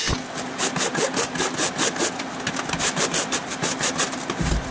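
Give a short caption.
Vertical bandsaw cutting thin aluminium sheet: a steady hissing cut with a high whine over the motor's hum, easing briefly a few times as the sheet is turned.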